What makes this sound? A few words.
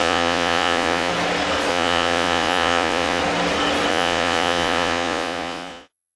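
machine hum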